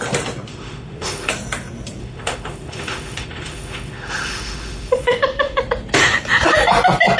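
Light knocks and plastic clatter from a cat's tiered track-and-ball toy. A person breaks into laughter about four and a half seconds in, and the laughter is the loudest part.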